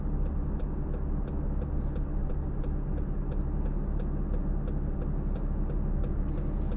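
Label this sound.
turn signal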